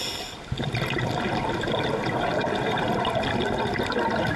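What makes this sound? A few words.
scuba regulator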